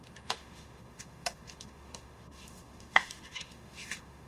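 Panini Prizm trading cards being handled and flicked through by hand: a few sparse, light clicks and taps, the sharpest about three seconds in.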